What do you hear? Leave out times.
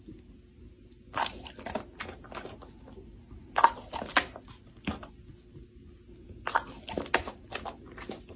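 Crisp crunching and crackling in irregular clusters, like food being chewed, over a low steady hum.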